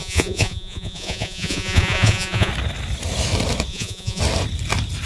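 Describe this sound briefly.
Dry leaves and soil crackling and rustling as a hand digs out and pulls termite mushrooms (Termitomyces) from the forest floor.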